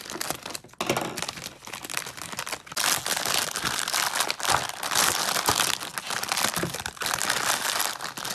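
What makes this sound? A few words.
plastic bag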